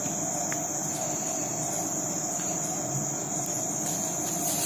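Cricket trilling steadily at a high pitch, with a short rustling scrape of hands handling the dough about four and a half seconds in.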